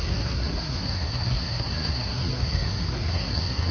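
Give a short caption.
Steady high-pitched drone of insects.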